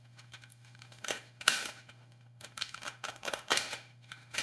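Sharp clicks and crackles of a clear plastic press-on nail case being handled as the nails are taken out, the loudest click about one and a half seconds in and a quick run of them near the middle.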